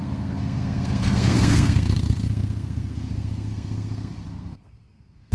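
A car driving past: engine and tyre noise builds to its loudest about one and a half seconds in, then fades away, and the sound cuts off abruptly near the end.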